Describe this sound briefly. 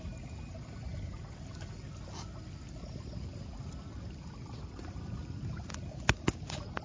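Shallow stream trickling over rocks.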